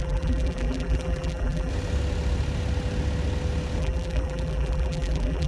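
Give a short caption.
Mobile crane's diesel engine running steadily while it lowers a load.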